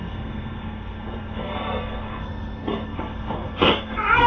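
Steady low electrical mains hum, with a couple of light knocks about two and a half and three and a half seconds in as a spoon stirs in a pan. A person's voice starts loudly just before the end.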